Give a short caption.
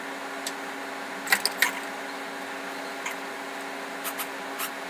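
Scattered metallic clinks and knocks from hands and tools working an engine down from a hydraulic engine hoist into the engine bay, over a steady hum.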